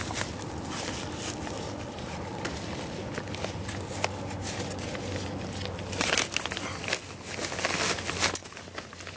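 Wiggle wire being pressed by hand into a metal lock channel over greenhouse plastic: scattered clicks and scrapes of the zigzag wire, and crinkling of the plastic sheet, with louder rustling bursts about six and a half and eight and a half seconds in.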